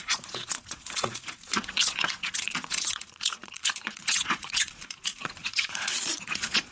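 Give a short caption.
Close-miked chewing and crunching of rainbow candy covered in sugar sprinkles: a dense run of crisp crackles, with a couple of brief pauses.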